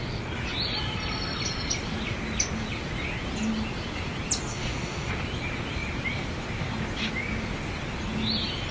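Small birds chirping, short high calls and down-sweeping squeaks scattered through, over a steady outdoor hiss.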